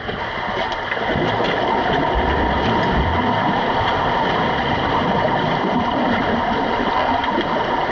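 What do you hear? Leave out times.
Water churned by underwater rugby players' fins and bodies, heard underwater.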